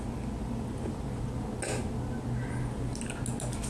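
Light clicks at a computer: one sharp click about two seconds in, then a quick run of small clicks near the end, over a faint steady hum.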